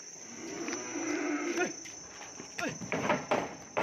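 A cow mooing once, a low drawn-out call. About three seconds in comes a burst of sharp knocks and clatter, the loudest sounds here, as cattle are hauled into a livestock truck.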